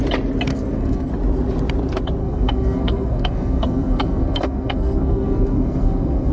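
Car running inside the cabin, a steady low rumble and hum, with the turn signal clicking at an even pace of about two to three clicks a second.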